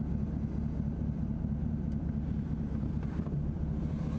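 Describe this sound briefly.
A motor vehicle's engine running steadily with a low, even drone.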